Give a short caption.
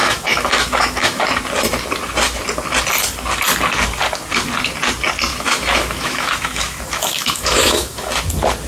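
A person eating noodle soup: slurping wheat noodles and broth and chewing, with a steady run of wet clicks and smacks.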